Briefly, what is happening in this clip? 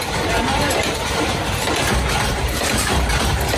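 Belt-driven lamp-holder screw-shell forming machine running, a fast rhythmic metallic clatter of its rams and slides striking with every stroke.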